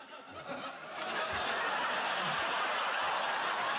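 Studio audience laughing, swelling about half a second in to loud, sustained crowd laughter.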